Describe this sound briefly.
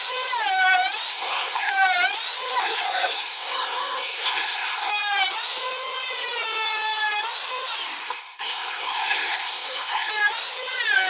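Handheld trim router running at high speed, its whine dipping in pitch again and again as the bit bites into the wood and recovering between cuts, steadier in the later part.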